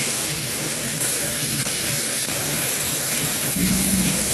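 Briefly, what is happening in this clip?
Steady rush of a small waterfall spilling into a pond.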